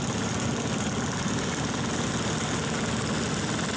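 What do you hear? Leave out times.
Small Wheel Horse garden tractor engines running steadily at low speed as the tractors drive slowly past.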